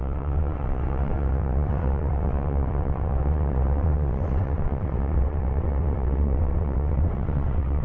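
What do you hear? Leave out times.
Steady loud rumble of a vehicle on the move: engine, tyre and wind noise, mostly low and even.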